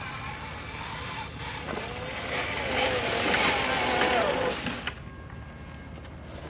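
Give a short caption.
Axial SCX RC rock crawler's electric motor and gear drivetrain whining, rising and falling in pitch with the throttle. It grows loud as the truck climbs up to the microphone.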